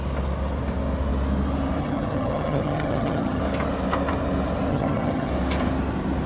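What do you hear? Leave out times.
Caterpillar hydraulic excavator's diesel engine running steadily as the machine digs soil, with a few sharp knocks.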